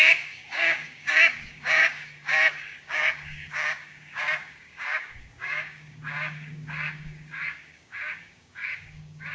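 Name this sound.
duck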